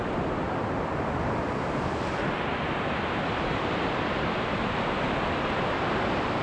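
Wind buffeting the microphone: a steady, loud rush with a fluttering low rumble underneath.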